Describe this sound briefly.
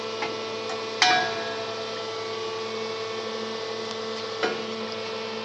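Waterjet pipe-cutting machine running with a steady hum, while the steel square tube knocks and clanks against the machine.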